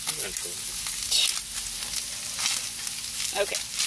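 Whitefish skin and fillets sizzling on hot gas grill grates, a steady hiss with a few sharp crackles and clicks scattered through it.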